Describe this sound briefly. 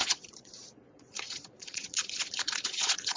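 Foil wrapper of a pack of hockey cards being crinkled and torn open by hand.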